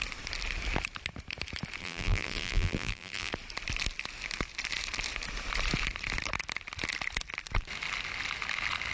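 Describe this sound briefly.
Waterfall spray and falling water pelting the camera at close range: a loud, dense crackling patter of drops over the rush of the falls, swelling and easing in surges.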